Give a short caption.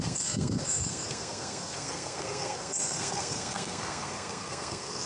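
Steady high-pitched insect drone.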